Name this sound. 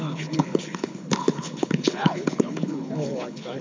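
pickleball paddle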